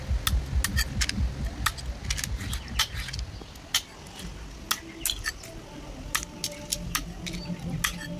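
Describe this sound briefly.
A knife chopping through freshwater snail shells against a stone in quick, irregular sharp clicks and cracks, over a low rumble. The back end of each shell is being cut off so the snail can be drawn out.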